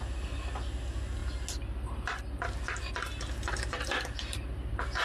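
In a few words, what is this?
knife cutting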